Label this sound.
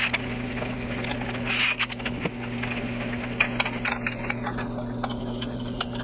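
cordless drill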